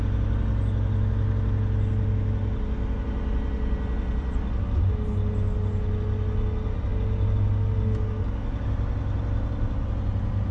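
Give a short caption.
Caterpillar 730 articulated dump truck's diesel engine running steadily, heard from inside the cab as the truck moves. Over it, a higher steady whine drops out and returns several times.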